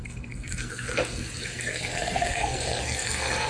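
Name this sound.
soda pouring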